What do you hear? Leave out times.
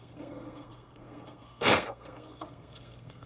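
Pliers working the parking-brake shoe springs inside the rear rotor hub.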